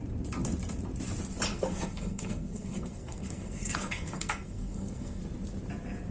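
Wood fire crackling, with scattered sharp pops and a few knocks as sticks and an iron trivet are moved over the flames.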